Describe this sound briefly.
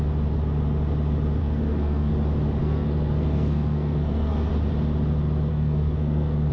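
Peterbilt 362 cabover semi truck's diesel engine running steadily at highway speed with road noise, a low even drone.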